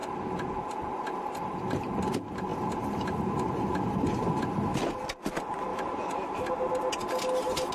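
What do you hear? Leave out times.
Steady vehicle cabin hum from a running engine, with scattered knocks and rattles throughout.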